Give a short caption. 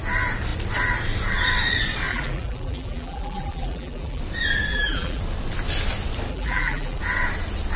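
A crow cawing in several short runs of four or five calls, over a steady low rumble.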